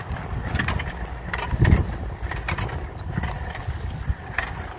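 Bicycle rolling over sidewalk paving: a low rumble with scattered clicks and rattles from the bike, and a thump about two seconds in.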